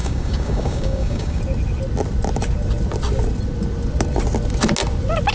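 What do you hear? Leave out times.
Handling noise as a hollow lightbox is lifted and turned on a workbench: light taps and knocks.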